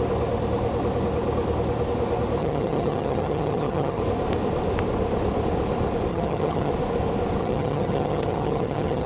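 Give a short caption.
Beechcraft Sundowner's four-cylinder Lycoming engine and propeller droning steadily in the cockpit as the plane comes in on final approach to land.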